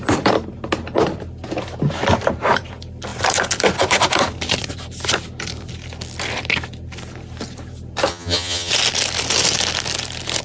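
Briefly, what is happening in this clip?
Hard plastic gun case being opened and a shotgun handled in it: a series of sharp plastic clicks and knocks as the latches are snapped open and the lid and parts are moved, with stretches of rustling and crinkling.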